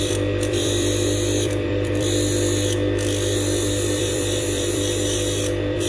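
Electric blade-sharpening grinder running steadily, a hair-clipper blade being ground on it: a low hum with steady tones, and a high grinding hiss that breaks off briefly four times.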